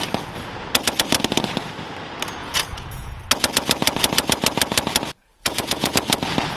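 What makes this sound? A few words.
machine gun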